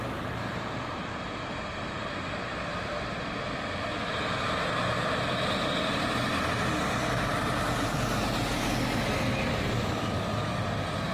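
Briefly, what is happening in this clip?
Heavy truck's diesel engine and a multi-axle low-loader trailer passing slowly at close range, with engine and tyre rumble growing louder as the rig draws near.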